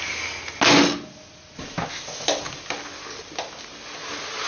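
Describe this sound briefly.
Knocks and thunks of objects being put down and handled on a tabletop, with a leather notebook folio being set down and slid about.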